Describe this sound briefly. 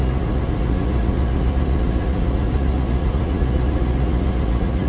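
Diesel engine of an SNCF X 73500 railcar idling while stationary, heard from inside the driver's cab: a steady rumble with a constant hum.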